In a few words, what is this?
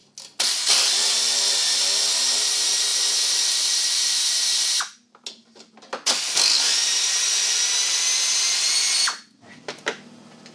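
air ratchet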